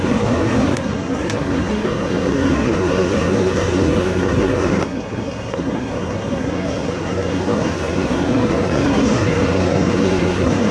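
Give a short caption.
Peterbilt 389 semi truck's diesel engine idling steadily. The level shifts abruptly a few times.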